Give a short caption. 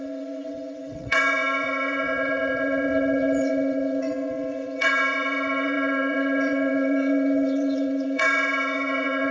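Russian church bells rung from ropes by a single ringer.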